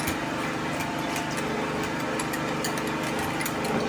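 Wire whisk ticking lightly and rapidly against a glass bowl as it stirs thin red colouring and water together, over a faint steady hum.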